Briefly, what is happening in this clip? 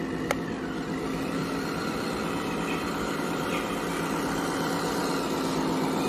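Radio-controlled excavator's electric motors and plastic gearboxes whining as it tracks and works, the whine rising and falling in pitch over a steady mechanical hum.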